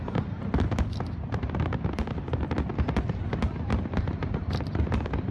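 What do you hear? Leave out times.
Aerial fireworks shells bursting in a continuous barrage.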